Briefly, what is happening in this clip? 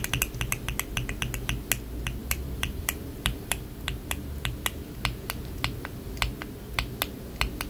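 MMD NP linear mechanical keyboard switch (polycarbonate top and bottom housing, LY stem) under a keycap, pressed and released rapidly over and over.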